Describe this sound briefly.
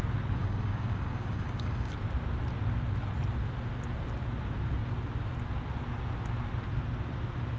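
Steady low mechanical hum.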